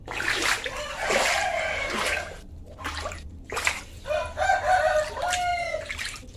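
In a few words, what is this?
rooster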